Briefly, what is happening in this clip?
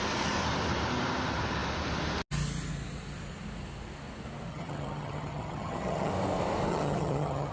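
Road traffic noise: engines and tyres of passing cars and motorbikes.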